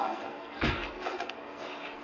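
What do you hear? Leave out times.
Steel spoon stirring milk and vermicelli in a steel pot.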